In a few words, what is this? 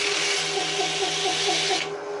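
lathe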